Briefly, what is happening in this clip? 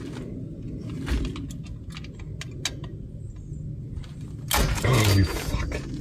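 Scattered light metallic clicks and clinks of parking brake cable hardware being handled and fitted.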